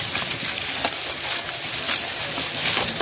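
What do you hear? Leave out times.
Plastic wrapping crinkling and rustling as it is handled, in irregular crackles.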